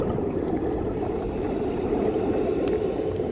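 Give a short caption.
Steady, muffled rushing noise of underwater pool ambience, picked up by a microphone under the water.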